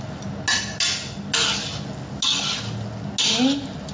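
Two metal spatulas scraping and tossing fried rice vermicelli around a metal wok. There are about five strokes, each a sudden scrape that fades into a short hiss.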